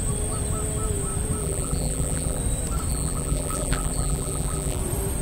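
Wild birds calling: two runs of short, quickly repeated notes, about five a second, with brief high chirps scattered between, over a faint outdoor rumble.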